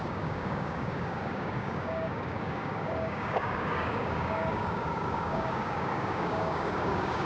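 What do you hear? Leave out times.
Steady freeway traffic noise.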